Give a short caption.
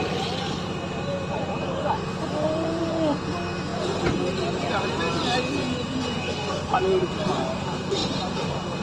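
Steady low engine drone of vehicles running at the scene, with scattered voices of onlookers talking over it.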